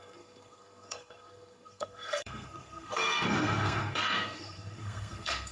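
Stainless steel plates and a steel dhokla steamer clinking and clattering: a few light clinks, then two loud metallic clangs about three and four seconds in and one more sharp clink near the end. A low steady rumble sits underneath from about halfway.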